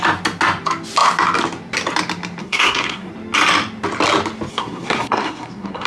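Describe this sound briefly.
Jar lids and red plastic measuring cups clinking and rattling as they are set down and shuffled into a kitchen drawer's plastic organizer. The sound is an irregular run of clicks and knocks, a few of them louder.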